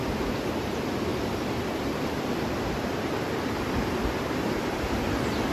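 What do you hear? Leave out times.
Steady rushing of water from a stream running over rocks in a ravine below, heard as a constant even noise.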